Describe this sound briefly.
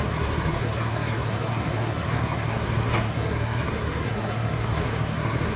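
Mobile car shell baler's engine and hydraulic power unit running steadily while its grab crane works.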